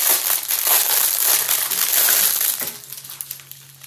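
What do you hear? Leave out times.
Plastic wrapping crinkling and crackling as hands squeeze and turn a film-wrapped bundle of bagged round acrylic diamond-painting drills.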